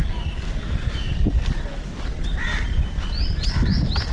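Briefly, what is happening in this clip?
Birds calling in the trees.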